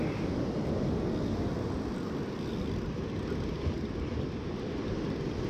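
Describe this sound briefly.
Steady rush of surf breaking and washing over shoreline rocks, with wind buffeting the microphone.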